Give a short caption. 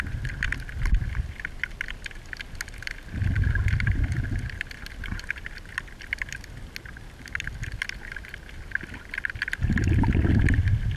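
Underwater ambience picked up by a submerged camera.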